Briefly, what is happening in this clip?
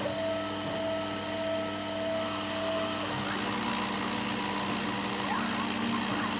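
Sherline 5410 CNC mill running steadily.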